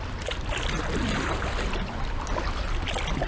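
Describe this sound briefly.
Kayak paddle strokes splashing and dripping in the water.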